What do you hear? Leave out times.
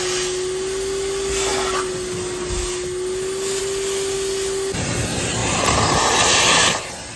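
Wet and dry vacuum cleaner running with its nozzle sucking over car interior upholstery and trim.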